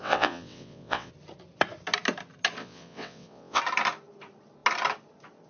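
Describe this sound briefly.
Irregular clicks, knocks and clinks of packaged food, bottles and clear plastic fridge bins being set down and slid into place in a refrigerator.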